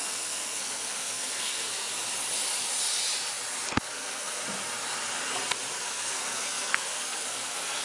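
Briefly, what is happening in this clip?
Steady hiss of an industrial dough-handling machine running, its red roller conveyor turning.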